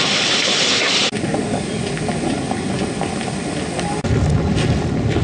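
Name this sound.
steam train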